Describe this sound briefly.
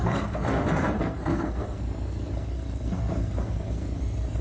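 Tata Hitachi Zaxis 120 excavator's diesel engine running while its bucket shoves a large boulder onto a steel tipper-truck body, with repeated scrapes and knocks of rock on metal.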